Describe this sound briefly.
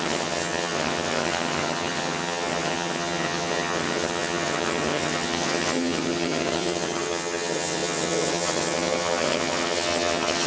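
Hankyu 3300 series electric train pulling out of the station.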